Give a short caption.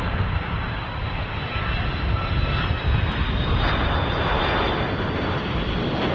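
Jet engines of a twin-engine Airbus A330 airliner on the runway.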